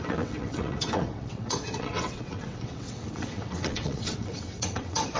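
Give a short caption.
A steel screw clamp being tightened onto a bent metal bulwark plate: irregular metallic clicks, ticks and scrapes as the T-handle screw is turned and the clamp bites on the plate.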